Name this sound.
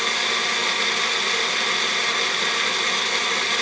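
blender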